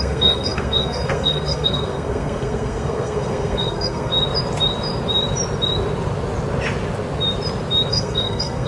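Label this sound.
songbird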